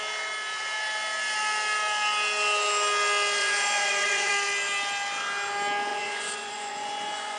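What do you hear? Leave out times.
Battery-powered electric motor and propeller of a small foam RC F-22 model jet whining in flight. The pitch steps up and down with the throttle and bends as the plane swings past.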